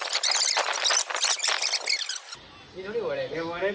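Fast, high-pitched chattering voices, like speech played sped up, then an abrupt cut about two and a half seconds in to a man talking at normal pitch.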